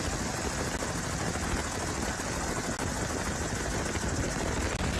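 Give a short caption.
Helicopter rotor and engine noise heard from aboard the aircraft.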